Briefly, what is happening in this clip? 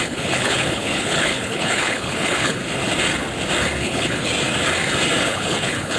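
Oxy-acetylene torch flame burning with a steady rushing noise, heating seized, rusted Torx bolts red hot so they can be broken loose.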